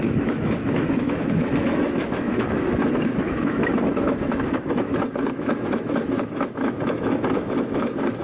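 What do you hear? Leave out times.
Summer toboggan sled running fast down a stainless-steel trough track: a steady rolling rumble with a rapid, even clatter.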